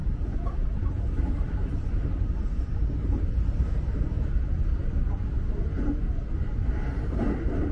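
Electric commuter train running along the line, heard from inside the front car: a loud, steady low rumble of the train on the rails.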